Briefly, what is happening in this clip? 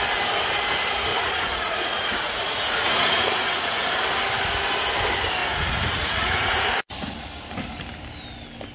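Electric drill spinning a paddle mixer through a bucket of cement-modified asphalt patching mix.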